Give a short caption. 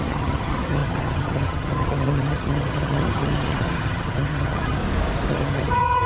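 Street traffic rumbling steadily.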